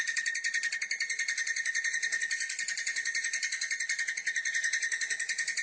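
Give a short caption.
Workshop clicks and knocks as a steel block is clamped onto a combination lathe-mill.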